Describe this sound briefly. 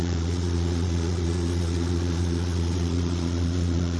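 Steady drone of airliner engines and airflow heard inside the passenger cabin during descent: a strong, unchanging low hum over an even rumble.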